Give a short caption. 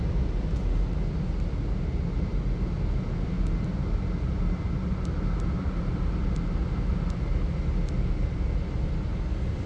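Air-dryer blowers of a touchless automatic car wash running steadily during the final drying stage, heard from inside the car's cabin.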